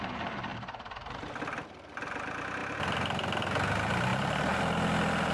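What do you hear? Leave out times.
Small DC motor of a homemade toy tractor running under load as the tractor churns through wet mud, its pitch wavering with the load. The sound changes abruptly several times.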